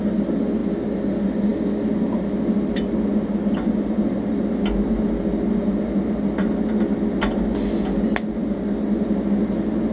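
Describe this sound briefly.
TIG welding arc on thin-walled steel tube, laying a series of short tack welds: a steady electric buzz.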